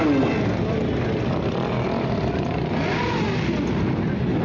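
Motorcycle engines running on the street, with a rev that rises and falls right at the start and lighter revving about midway.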